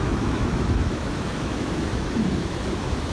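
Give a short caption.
Ocean surf breaking and washing up the beach, a steady rush of waves.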